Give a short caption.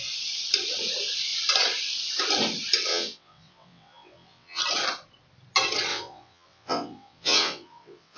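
Cauliflower pieces sizzling in a kadai while a metal spatula stirs and scrapes them against the pan.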